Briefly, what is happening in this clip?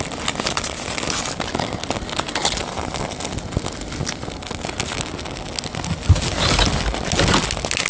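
Irregular rustling and crinkling from something being handled.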